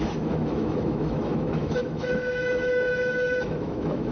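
Horn of a Sóller electric tram giving a short toot and then a held note of about a second and a half, over the steady rumble and clatter of the tram running along its track.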